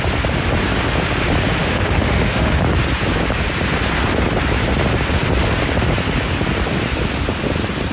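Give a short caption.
Storm waves crashing against a concrete harbour wall and breaking onto a shingle beach in a continuous roar of surf, with wind rumbling on the microphone.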